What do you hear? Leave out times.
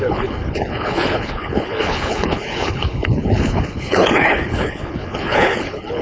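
Indistinct, low voices in short scattered bursts.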